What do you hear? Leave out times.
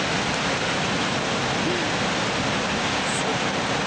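A waterfall and the rapids below it rushing, a loud, steady wash of falling water heard close to the base of the falls.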